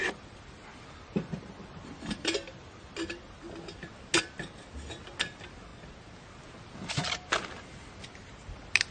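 Camp cookware being handled on a wooden picnic table: scattered short clinks and knocks of a metal pot, mug and gas-canister stove. The sharpest come about four seconds in and again near the end.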